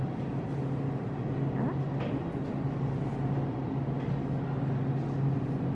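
Steady low mechanical hum of a refrigerated display case, one even drone with no change.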